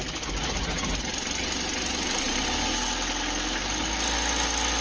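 Mitsubishi L300 four-cylinder diesel engine running very rough, with a snoring, growling sound. Its note rises a little about halfway through.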